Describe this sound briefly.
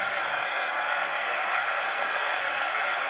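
Mustang MT1530S CNC wood lathe running, its high-speed router spindle cutting a turning wooden baluster with a steady, loud whirring hiss.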